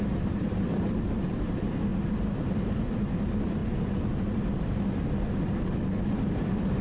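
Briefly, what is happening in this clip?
Steady engine and tyre noise of a car driving on an asphalt road, heard from inside the cabin, with a constant low hum.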